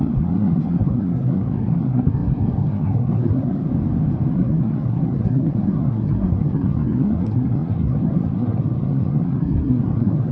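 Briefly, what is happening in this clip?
Steady, low cabin noise of a jet airliner in cruise flight: engine and airflow noise heard inside the cabin, even throughout.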